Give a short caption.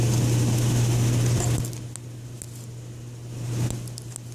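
A steady low hum with scattered light clicks and knocks of metal and plastic parts being handled, as a car amplifier and its bracket are set back under a seat.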